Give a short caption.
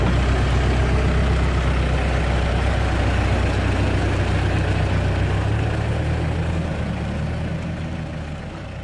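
Diesel engines of a backhoe loader and a farm tractor running together in deep mud, a steady low drone whose pitch shifts a few times as the engines change speed.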